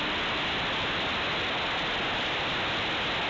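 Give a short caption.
Steady loud rush of wind over a camera mounted under the wing of a propeller plane in flight, with a faint steady engine hum coming and going underneath.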